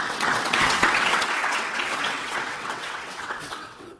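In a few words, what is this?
audience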